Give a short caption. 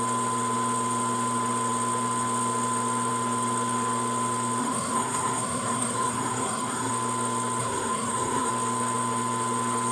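Metal lathe running steadily, its motor and gearing giving a constant whine.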